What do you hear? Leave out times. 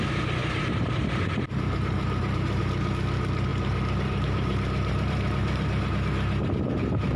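Wooden fishing boat's inboard engine running steadily under way, with a low, even throb.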